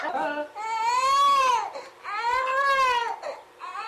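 Newborn baby crying: two long wails that rise and fall in pitch, about a second each, and a third beginning near the end. Short bursts of a woman's laughter come just before the first wail.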